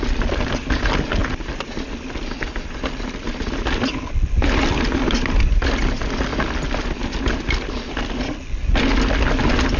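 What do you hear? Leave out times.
Mountain bike ridden fast over rocky desert singletrack: tyres crunching on dirt and stones and the bike rattling with many sharp knocks, under heavy wind rumble on the camera microphone.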